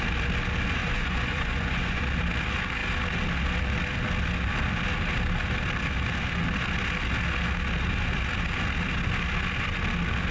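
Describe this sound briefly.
Polaris RZR side-by-side being driven on a paved highway.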